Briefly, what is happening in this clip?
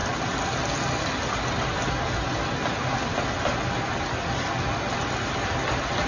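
Diced potatoes frying in plenty of olive oil in a frying pan, a steady sizzle.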